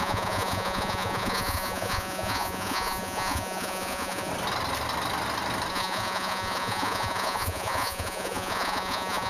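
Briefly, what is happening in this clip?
Scania K420 coach's rear diesel engine idling steadily, heard close up beside the bus.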